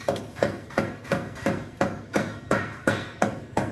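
Steady hammering at a building site: about a dozen evenly spaced blows, roughly three a second, each ringing briefly.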